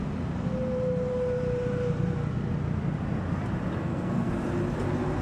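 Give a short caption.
Buses and cars passing on the road, their engines running continuously.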